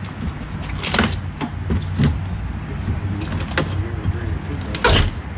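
Scattered knocks and taps from hands and tools working on a wooden door frame, the loudest near the end, over a steady low hum.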